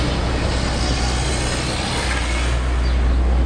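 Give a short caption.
Outdoor town ambience.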